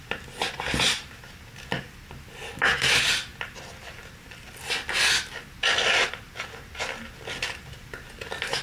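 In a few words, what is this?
knife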